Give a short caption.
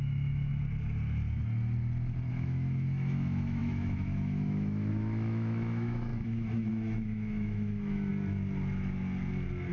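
Motorcycle engine heard from on the bike as it rides, its revs falling and rising several times.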